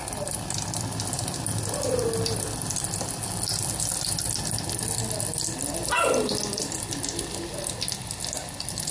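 Bolinho de chuva batter frying in hot oil: a steady sizzle dotted with many small crackles and pops. About five and a half seconds in, a short falling squeal is the loudest single sound.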